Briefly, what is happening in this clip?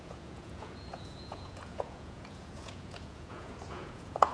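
Scattered light clicks and knocks of a plastic ignition coil pack being worked loose and lifted off the spark plugs of a Chevrolet Cruze 1.8 engine.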